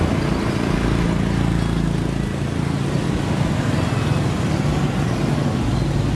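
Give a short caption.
Street traffic, mostly motorbikes passing on the road, with a steady traffic noise.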